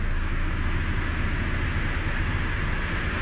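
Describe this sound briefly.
Volvo FH16's 16-litre diesel engine idling: a steady low rumble.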